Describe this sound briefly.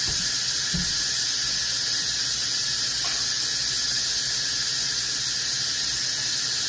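Steady sizzling hiss of pork steaks cooking in gravy in a pan.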